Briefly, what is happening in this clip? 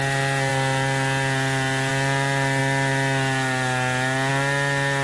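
Stihl 070 two-stroke chainsaw at full throttle under load, ripping a log lengthwise along the grain; its note stays steady with small dips.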